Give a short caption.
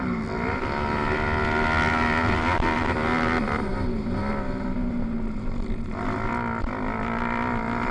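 A pit bike's small single-cylinder four-stroke engine running hard at race pace, loud and close. Its pitch climbs through each gear and drops at every shift or throttle cut, several times over.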